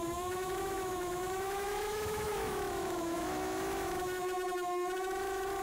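ImmersionRC Vortex 285 FPV racing quadcopter's brushless motors and propellers whining, the pitch rising and falling with the throttle through acrobatic flight, with a dip a little past the middle. Heard from the camera on board, close and loud over a rushing noise.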